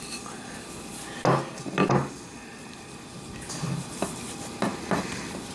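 Sharp knocks and clicks of hand tools being handled on a worktable: a wooden dowel and a metal skiving knife being moved and set down. Three loud knocks come close together about a second in, lighter clicks follow, and another knock comes near the end.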